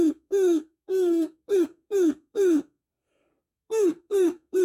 Sound effects > Animals
TOONAnml-Samsung Galaxy Smartphone, CU Kazoo, Imitation, Crow Call Nicholas Judy TDC
A kazoo imitating a crow calling.
call, crow, Phone-recording